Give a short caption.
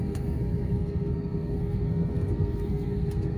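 Cabin noise of a jet airliner moving along the runway.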